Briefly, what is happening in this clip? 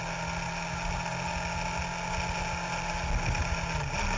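Suzuki GSX-R sportbike's inline-four engine heard at road speed from an onboard mount, with wind noise over the microphone.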